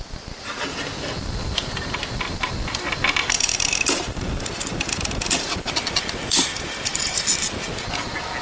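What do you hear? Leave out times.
Scattered sharp clicks and taps with light scraping as a BMW E30 wing mirror's plastic and metal parts are handled and taken apart.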